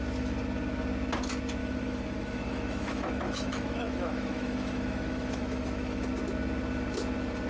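Sailboat's inboard diesel engine running steadily under way, heard from inside the cabin. A few sharp clicks and knocks at the galley counter, one about one and a half seconds in and another near the end.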